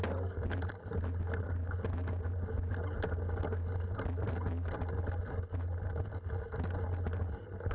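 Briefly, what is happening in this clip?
Steady rumble and rattle of a mountain bike being ridden over a rocky track, with scattered sharp knocks.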